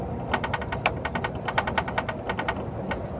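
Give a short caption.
Vehicle engine running while driving, its pitch rising and falling, with scattered clicks and rattles.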